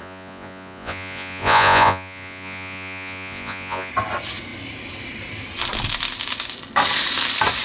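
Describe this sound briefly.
A knife chopping green pepper on a plastic cutting board.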